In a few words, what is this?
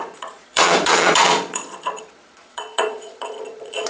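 hammer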